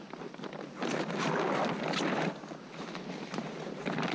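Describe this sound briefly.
Dry leaf litter crunching and rustling in irregular bursts as someone moves about on the forest floor.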